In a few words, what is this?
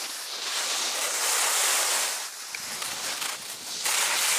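skis on snow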